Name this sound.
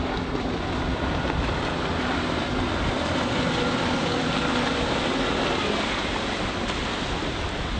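motorboat engine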